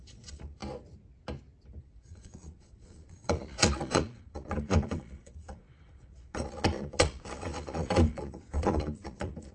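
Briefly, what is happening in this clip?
A locknut being spun by hand up the threaded body of a kitchen sink basket strainer: irregular rubbing and scraping of the nut on the threads, with scattered clicks, in several short spells of turning.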